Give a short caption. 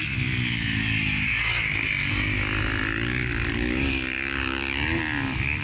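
Motocross dirt bike engine revving hard and easing off over and over as it is ridden around the track, its pitch climbing and dropping again and again.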